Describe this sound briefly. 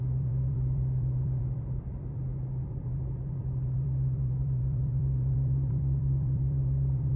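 Car driving along a highway.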